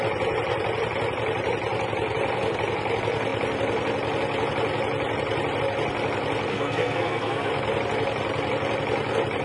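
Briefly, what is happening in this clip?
Light aircraft's propeller engine running steadily while the plane stands on the ground, a continuous even drone with no let-up.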